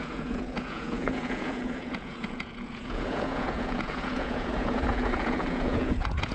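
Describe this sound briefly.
Mountain bike riding over a trail of loose rock and dirt: continuous tyre and air rush with frequent rattles and knocks from the bike on rough ground.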